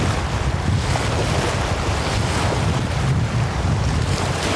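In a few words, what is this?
lake waves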